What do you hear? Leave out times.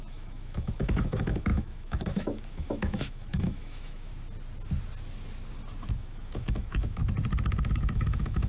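Typing on a laptop keyboard: fast runs of key clicks in bursts, separated by short pauses with a few single clicks.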